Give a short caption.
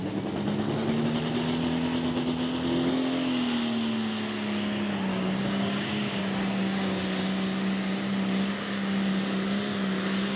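Diesel pulling tractor under full throttle through a pull.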